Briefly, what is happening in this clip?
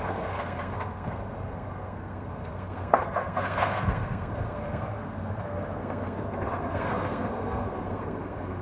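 Komatsu hydraulic excavator's diesel engine running steadily as its bucket tears into a brick house. Debris crunches and crashes several times.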